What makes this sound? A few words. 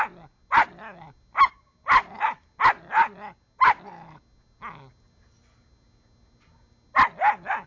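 dog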